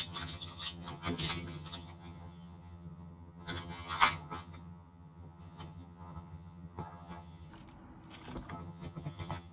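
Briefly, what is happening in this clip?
A small plastic wrapper crinkles.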